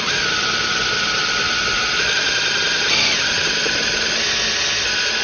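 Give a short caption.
Cordless drill running steadily as a 1/4-inch bit drills out a steel Phillips-head rotor retaining screw, with a steady motor whine.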